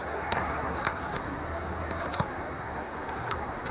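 A steady low hum under an even, faint background noise, with a handful of short, sharp clicks scattered through it.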